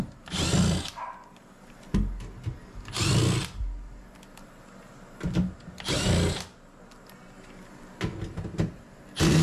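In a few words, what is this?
impact driver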